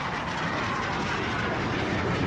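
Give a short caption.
Jet engines of BAE Hawk jet trainers flying in formation: a loud steady roar.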